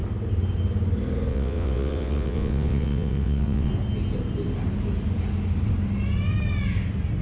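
Steady low rumble of background noise, with a short rising-and-falling pitched sound near the end.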